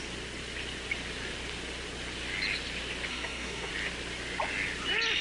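Wild birds calling: scattered short chirps and calls over faint steady background noise, with a louder run of calls near the end.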